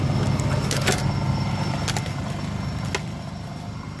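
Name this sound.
hum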